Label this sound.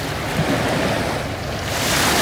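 sea waves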